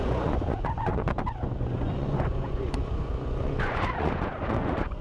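Benelli TNT165S single-cylinder motorcycle running along at low street speed, its engine rumbling steadily under loud wind noise on the camera microphone, which surges about four seconds in.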